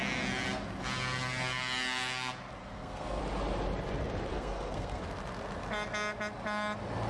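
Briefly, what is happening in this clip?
Air horns of passing lorries sounding over the rumble of their diesel engines.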